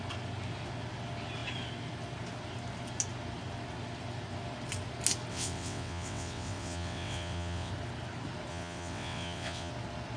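Fox squirrel gnawing a peanut shell: scattered sharp clicks and cracks, with a quick cluster of louder cracks about five seconds in.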